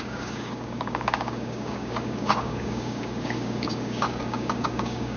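Light plastic clicks and taps of a small spice container of cream of tartar being handled and opened, scattered irregularly over a steady low hum.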